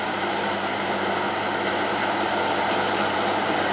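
Large farm tractor's diesel engine running steadily under load while pulling a disc harrow across ploughed ground, an even hum with no changes in pitch.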